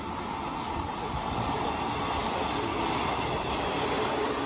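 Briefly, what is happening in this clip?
JR 185-series electric express train running in alongside a station platform.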